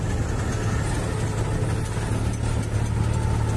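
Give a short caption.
New Holland 3600-2 Excel tractor's diesel engine running steadily under load while pulling a rotary tiller through soil, heard close up from the driver's seat.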